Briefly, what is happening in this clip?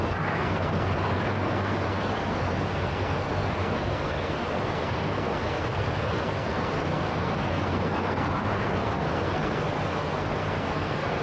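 Braided river rapids rushing steadily over stones.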